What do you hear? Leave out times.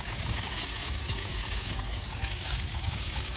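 Hand-pump pressure sprayer hissing steadily as it sprays a foaming pre-treatment cleaner onto the car's lower panels and wheel arch.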